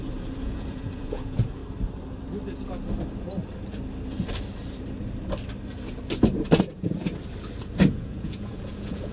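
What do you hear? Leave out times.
Boat outboard motor running steadily at low speed, a constant low hum.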